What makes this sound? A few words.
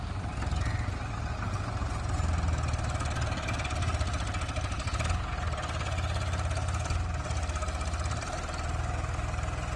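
tractor engine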